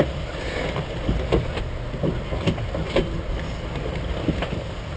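Light clicks and knocks of handling in a helicopter cockpit, a few scattered strikes, over a steady low wind rumble on the microphone.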